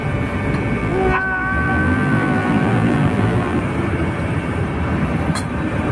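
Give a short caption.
Steady machinery noise of running pumps and motors: a continuous loud rush with faint high whining tones over it.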